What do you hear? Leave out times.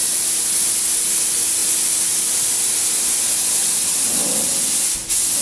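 Graco HVLP 9.5 turbine spray gun atomising paint.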